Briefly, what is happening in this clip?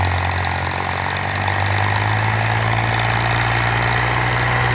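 Farmtrac Champion 42 tractor's diesel engine running under load while driving a nine-foot rotavator through the soil. It is a steady low drone whose pitch wavers slightly.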